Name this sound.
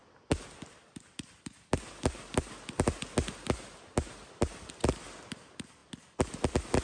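fireworks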